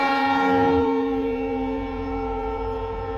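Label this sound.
train horn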